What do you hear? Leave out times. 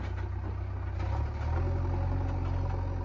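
JCB 3DX backhoe loader's diesel engine running, its note rising and falling several times as it works the loader bucket under hydraulic load.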